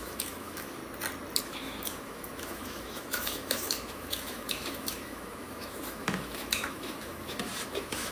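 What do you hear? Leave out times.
Close-up eating sounds of chicken eaten by hand: scattered soft clicks and smacks of chewing, and of fingers picking at food on a plate, over a faint steady room hum.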